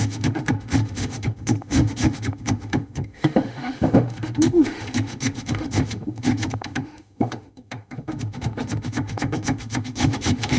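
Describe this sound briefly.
A hand tool scraped back and forth along the edge of a cupboard in quick repeated strokes, stopping briefly a few times.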